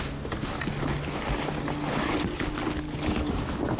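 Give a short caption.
Plastic packaging crinkling and rustling as gloved hands sort through plastic-wrapped craft supplies, with a few sharp knocks of items being moved.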